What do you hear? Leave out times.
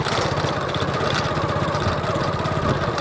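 An engine running steadily.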